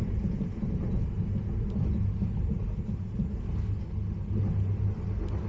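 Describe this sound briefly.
KTX high-speed train running at speed, heard inside the carriage: a steady low rumble with a faint hiss above it.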